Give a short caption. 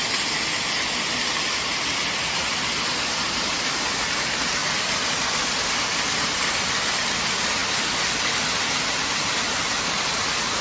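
Small creek waterfall spilling over rock ledges.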